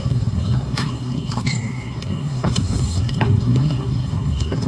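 Night insects such as crickets trilling steadily, over a low steady hum, with a few sharp clicks and knocks scattered through.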